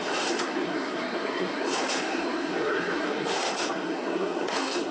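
Kitchen knife cutting the crusts off a slice of sandwich bread on a plate: a few short, faint scraping strokes as the blade saws through the crust and touches the plate.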